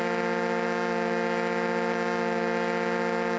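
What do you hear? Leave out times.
Foghorn blowing one long, unbroken low blast, its pitch and loudness held steady throughout.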